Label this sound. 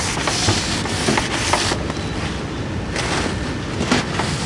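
scrubbing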